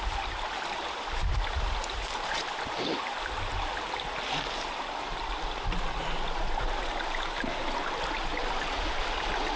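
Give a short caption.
A small stream running steadily over stones, with an irregular low rumble on the microphone coming and going.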